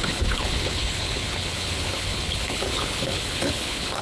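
A fork working at cooked catfish on a plate: a few faint taps and clicks just after the start and two more near the end.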